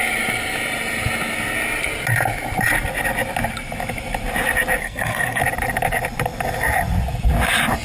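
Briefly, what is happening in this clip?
Underwater sound as picked up through a camera housing.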